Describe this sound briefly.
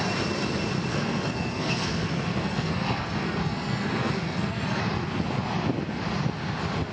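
Cessna 750 Citation X business jet's twin Rolls-Royce AE 3007 turbofans at takeoff thrust as it lifts off and climbs away.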